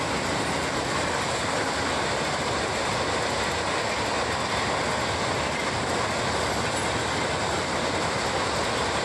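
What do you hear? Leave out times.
Empty flatbed freight wagons rolling past close on the near track.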